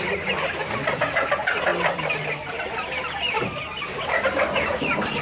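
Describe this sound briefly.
A flock of Australorp hens clucking, many birds calling over one another continuously.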